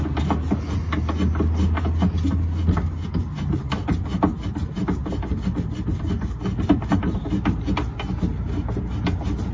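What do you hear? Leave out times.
Hand ratchet clicking in quick, rasping strokes as it backs out a 16 mm brace bolt that has already been cracked loose.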